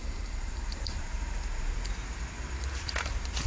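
Low, steady outdoor background rumble in a snowy street, with a single sharp click about half a second in.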